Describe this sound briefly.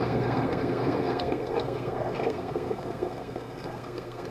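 Arc of a 7018 low-hydrogen stick electrode crackling steadily as it lays the first cap pass on a horizontal 2G groove weld.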